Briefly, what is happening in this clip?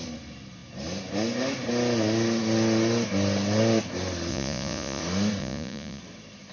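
Suzuki Jimny 4x4's engine under load climbing a rocky, rutted slope.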